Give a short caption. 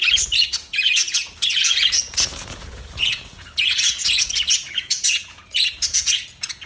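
A flock of budgerigars chattering and chirping, many birds calling at once in a dense warbling twitter.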